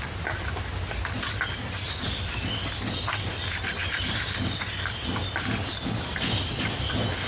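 Steady high chirring of insects, with faint wet squelches and light clicks of hands rubbing rohu fish pieces with turmeric, salt and mustard oil in a steel bowl.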